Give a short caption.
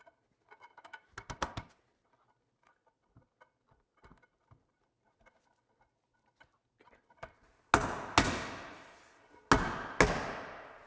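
Four sharp knocks in two close pairs, each ringing out in the wood-panelled room, as the wooden 4x4 top rail is knocked down onto black aluminum spindles.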